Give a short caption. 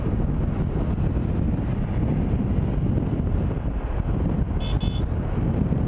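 Wind and road noise of a moving car, heard from an open side window, with heavy wind buffeting on the microphone.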